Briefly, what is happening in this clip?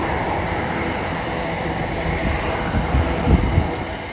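A c2c electric multiple-unit passenger train running past on the rails.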